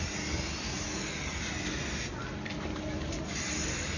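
Aerosol spray-paint can hissing in two long bursts with a break of about a second between them, over a low background rumble.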